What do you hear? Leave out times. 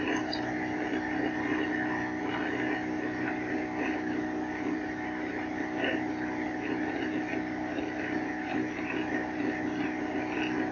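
Steady electrical hum and hiss of background noise, with a few faint ticks.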